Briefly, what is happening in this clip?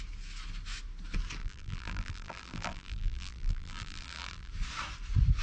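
Felt carpet lining being rubbed and pressed down by hand onto a van panel: a run of short, scratchy brushing strokes.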